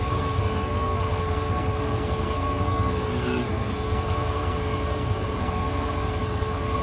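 Steady machine hum with a couple of constant tones, unchanging throughout.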